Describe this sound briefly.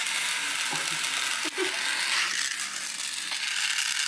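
Battery-powered toy train's small electric motor and plastic gears whirring steadily as the engine runs.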